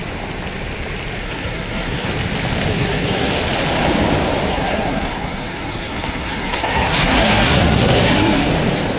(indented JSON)
{
  "title": "Pebble beach remnant Deoksan",
  "date": "2019-11-10 13:00:00",
  "description": "Returning to this remnant pebble beach one year on...there is increased military security along the coast in this area...access is restricted...",
  "latitude": "37.38",
  "longitude": "129.26",
  "altitude": "6",
  "timezone": "Asia/Seoul"
}